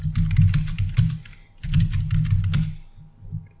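Typing on a computer keyboard: two runs of quick keystrokes with a short pause between, stopping near three seconds in.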